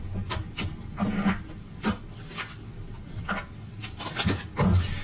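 Tarot cards being shuffled by hand: a run of irregular rubs and soft card slaps, with a louder thump about four and a half seconds in.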